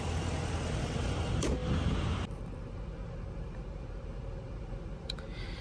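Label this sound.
car slam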